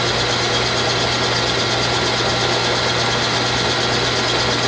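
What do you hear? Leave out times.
Milling machine running steadily in back gear, its spindle turning a disc-type gear cutter on an arbor, with a constant electric hum under the mechanical running noise. The cutter is being brought up to touch off on the workpiece before the depth of cut is set.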